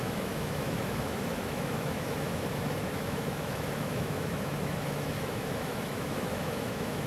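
Thunderous, steady rush of water pouring down a fish ladder.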